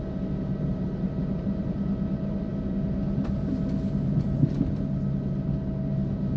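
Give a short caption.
Steady drone of an ÖBB class 5047 diesel railcar under way, heard from inside the passenger cabin: an even engine and transmission hum with a few constant tones over a low running rumble.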